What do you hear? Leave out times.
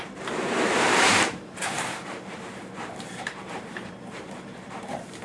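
Cardboard box and foam packing inserts scraping and rustling as a boxed all-in-one computer is slid and worked out of its carton, in several long swells with a few sharp knocks.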